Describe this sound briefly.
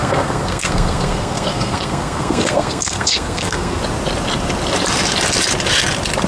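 Close-miked mouth sounds of a person chewing a burger.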